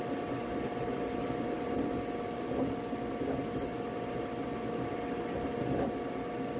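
Flashforge Adventurer 5M Pro 3D printer running mid-print: a steady whir with a few steady whining tones and a few faint ticks as the print head moves.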